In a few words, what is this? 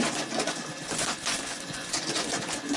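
plastic wrap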